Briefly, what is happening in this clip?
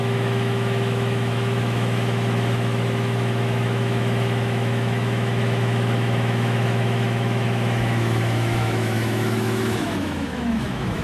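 Diesel engine of an RM Johnson E-Z car crusher held at high revs while it drives the hydraulics to shut the lid, running steadily.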